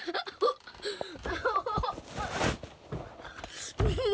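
A child's voice making short wordless sounds amid rustling and knocking of a handheld phone, with a sharp thump about four seconds in.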